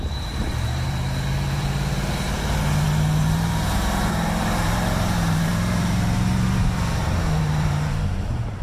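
A Scammell Nubian Mk10E fire tender's turbocharged Cummins V903 V8 diesel engine pulling away and driving past, its engine note stepping up and down in pitch, with tyre hiss on wet tarmac. It is loudest mid-way and fades near the end as the truck moves off.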